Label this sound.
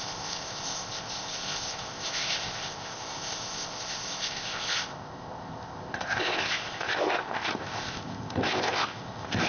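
shovel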